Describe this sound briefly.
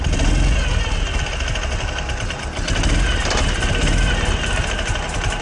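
Ural sidecar motorcycle's 750 cc boxer twin running on the move, under a heavy low rumble of wind noise.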